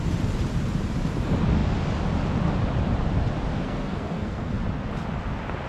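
Wind buffeting the microphone in a steady low rumble, over surf breaking and washing on a pebble beach.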